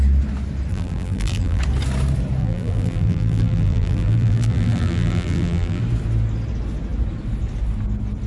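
Low rumble that swells and eases off, with a few light clicks and taps as a wire birdcage door and a wooden perch stick are handled.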